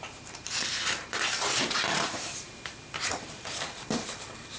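Paper rustling as a picture book's page is turned and pressed flat by hand, lasting about two seconds, followed by a few light taps and brushes.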